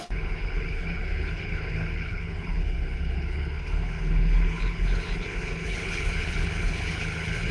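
A car driving on a snow-covered road: steady engine and road noise with a low rumble.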